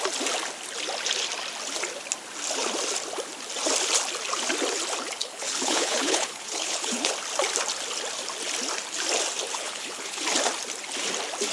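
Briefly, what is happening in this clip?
Small lake waves lapping and splashing irregularly against the rocky shore, in a constant uneven patter of little splashes.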